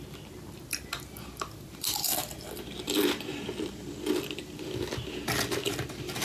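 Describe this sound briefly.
Spicy Doritos tortilla chips being bitten and chewed: a run of sharp, dry crunches.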